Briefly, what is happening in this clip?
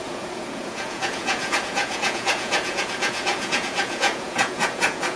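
A plastic mixing stick scraping back and forth on a sheet of card as two-part epoxy is stirred.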